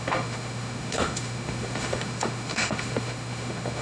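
Scattered light plastic clicks and taps from handling a Deebot N79 robot vacuum's brushes and parts. The clicks come irregularly, about seven or eight of them, with the sharpest about three quarters of the way through.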